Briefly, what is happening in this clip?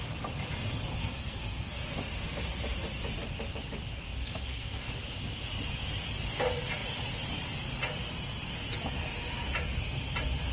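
Steady hiss over a low hum, with a few sharp clicks and knocks scattered through, while a sewer inspection camera's push cable is fed down a drain line.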